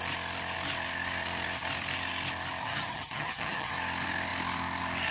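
Hoyoma GX35 brush cutter's small four-stroke engine running steadily under load as it cuts through thick grass, with a few short sharp ticks along the way.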